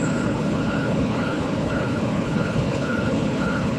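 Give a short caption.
A truck's reversing alarm beeps steadily over a low engine rumble.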